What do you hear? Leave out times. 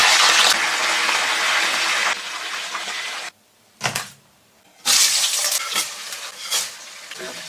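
Stir-frying in a stainless-steel wok: hot oil sizzling in long loud stretches as dried chilies, garlic and spices are tossed, with sharp knocks and scrapes of a wooden spatula against the pan.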